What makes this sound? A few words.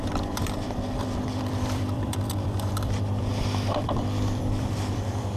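wind noise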